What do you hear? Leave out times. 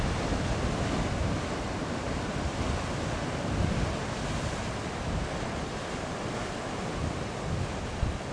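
Ocean surf washing steadily onto the shore, with wind gusting on the microphone.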